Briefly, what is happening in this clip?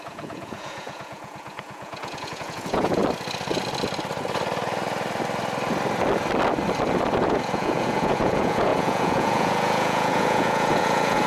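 Small tractor engine running steadily while it pulls a fertilizer applicator through a field.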